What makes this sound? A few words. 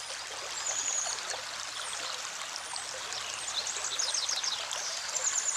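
stream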